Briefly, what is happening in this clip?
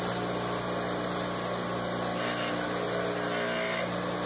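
Bench grinder running with a steady motor hum as the wheel grinds down a polymer Magpul detachable bottom metal, removing the lips that keep it from seating in the stock.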